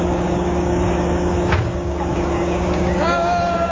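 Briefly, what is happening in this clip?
CAT hydraulic excavator's diesel engine running steadily as the boom and bucket are worked.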